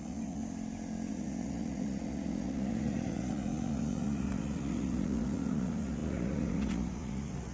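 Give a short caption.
An engine running steadily, its pitch and loudness swelling and easing.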